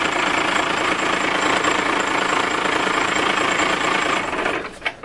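Cummins marine diesel engine running steadily, then shut down by a push on the manual stop lever of its fuel shutoff solenoid. About four seconds in it winds down and stops, with a few last knocks as it comes to rest.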